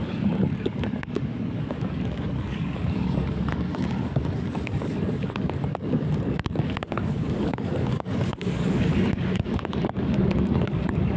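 A vehicle riding along a rain-soaked road: a steady low engine drone under road and wind noise, with many small clicks of raindrops hitting the microphone.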